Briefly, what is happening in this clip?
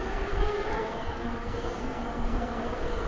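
Electric bike under way: a steady motor whine over a heavy low rumble of wind on the microphone.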